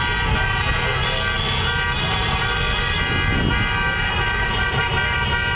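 Many car horns sounding at once in a continuous, overlapping honk, the protest honking of cars driving past, over the low rumble of the passing traffic.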